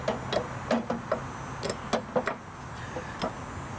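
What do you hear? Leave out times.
Socket ratchet on an extension clicking as the head bolts of a Briggs & Stratton 825 Series OHV engine are turned loose.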